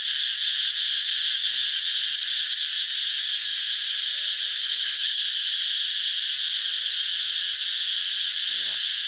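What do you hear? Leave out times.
A chorus of many cicadas singing together: a very loud, steady, high-pitched buzz.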